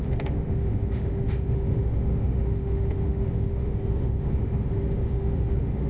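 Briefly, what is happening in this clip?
Regional train running, heard from inside the carriage: a steady low rumble under a constant hum.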